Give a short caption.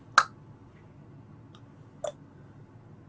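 Close-miked eating and drinking mouth sounds.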